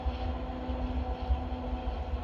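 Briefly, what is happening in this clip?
Freight train headed by an EMD SD40 diesel locomotive working up a grade as it pulls away, heard as a steady low rumble with the engine's drone.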